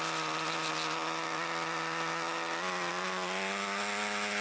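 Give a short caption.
Small engine running steadily at high speed with a buzzing note.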